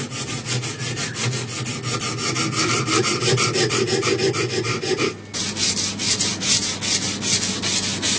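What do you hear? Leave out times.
Steel marking-knife blade rubbed back and forth on abrasive paper.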